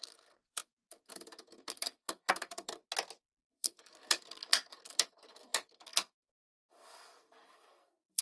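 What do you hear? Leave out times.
Small magnetic balls clicking and snapping together as blocks of them are pressed onto a build, in quick runs of sharp snaps with a light rattle and brief pauses between runs.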